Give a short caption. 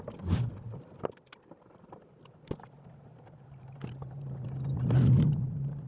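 Light clicks and scrapes of a blender's removed motor and its metal parts being handled and turned over.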